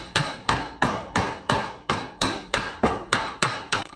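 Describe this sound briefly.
Hammer blows on the sheet-metal body of a 1979 Ford F250, knocking out a large dent.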